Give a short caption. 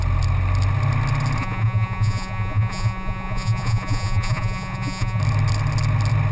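Steady rumble of a vehicle riding along a dirt track, with wind and tyre noise on the handlebar-mounted microphone.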